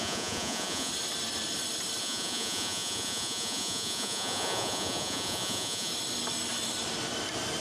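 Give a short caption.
Steady mechanical noise: a continuous hiss under a high, many-toned whine that does not change in pitch or level.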